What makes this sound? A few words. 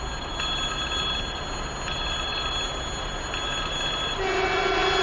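crossing bell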